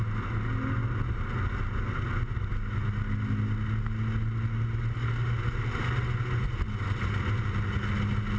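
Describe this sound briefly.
Toyota 86's 2.0-litre flat-four engine droning steadily, heard from inside the cabin at speed, with wind rush mixed in.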